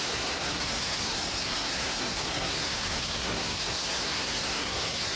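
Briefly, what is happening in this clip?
Loud, steady wind rush on the microphone of a motorcycle at highway speed, a hiss across the whole range with no engine note standing out.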